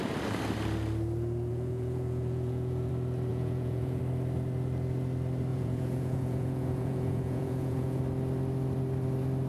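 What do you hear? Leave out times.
Small propeller plane's engine running steadily.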